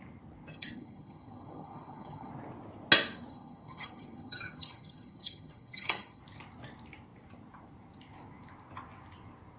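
Cutlery clinking and scraping on dinner plates while people eat, with scattered small clicks, a sharp clink about three seconds in and another about six seconds in.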